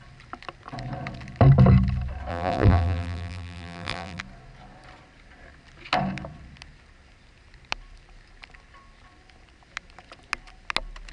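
Gear being handled and knocked against a hard surface under a spray of water: scattered clicks and taps, with a few heavy thumps that ring low briefly, the loudest about one and a half and two and a half seconds in.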